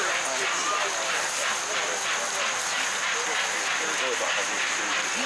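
Nickel Plate Road 765, a 1944 Lima-built steam locomotive, approaching at a distance, its exhaust beating in a steady rhythm of about three chuffs a second. Onlookers chatter over it.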